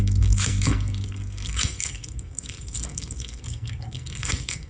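Scissors snipping through a salmon egg skein: a handful of short, sharp snips at uneven spacing, the loudest a little before two seconds in and a quick pair near the end.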